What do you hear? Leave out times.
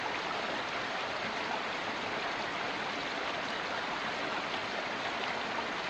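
Small forest stream trickling down over rocks: a faint, steady rush of running water with no breaks.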